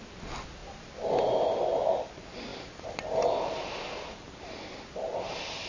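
A person breathing heavily, three loud breaths about two seconds apart, with a single sharp click just after three seconds in.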